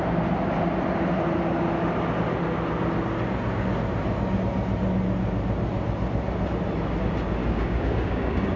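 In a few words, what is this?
freight train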